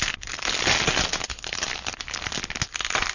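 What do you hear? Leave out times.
Hands squeezing and cracking dried, painted modelling clay.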